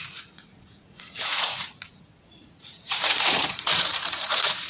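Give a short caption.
Checked cotton fabric rustling as it is folded and smoothed by hand, in two stretches.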